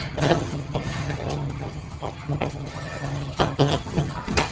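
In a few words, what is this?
handling noise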